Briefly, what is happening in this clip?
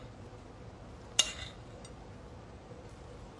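Three sharp clinks of tableware, each with a short ring.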